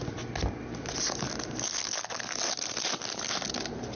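A foil trading-card pack wrapper crinkling as it is torn open and handled, with a run of light clicks and rustles of cards, busiest from about a second in until shortly before the end.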